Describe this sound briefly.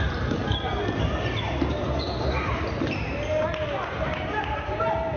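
Basketball being dribbled and bounced on a gym floor during live play, with short squeaks of sneakers on the court and players' and spectators' voices echoing in the hall.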